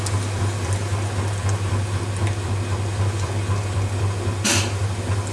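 Electric potter's wheel running with a steady low hum while wet clay is worked on it by hand. One brief, sharp noise, the loudest sound, comes about three quarters of the way through.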